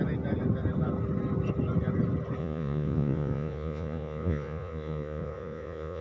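A boat's motor runs steadily under a rumble of wind on the microphone. A steady drone of the engine comes through more clearly about halfway in, and the whole sound eases slightly toward the end.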